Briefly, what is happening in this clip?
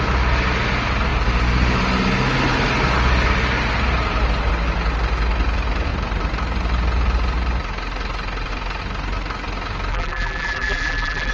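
Simulated heavy diesel truck engine sound, the idle and running note of a big truck rather than an electric RC motor.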